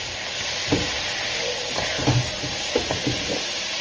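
Food sizzling in a hot pan: a steady hiss with a few light knocks and scrapes of a utensil stirring it.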